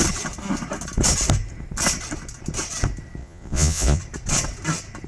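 Backyard trampoline mat taking repeated bounces, a deep thump with a swishing hiss about once a second as the jumpers land and rebound. The phone sits at the level of the mat, so the landings come through heavy.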